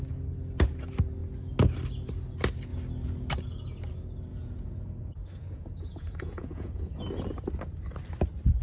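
Pick mattock striking into soil and tree root, about six sharp blows in the first three and a half seconds as the root under the wall is chopped out. After that, quieter scraping and rustling of loose soil and stones being cleared by hand, with birds chirping.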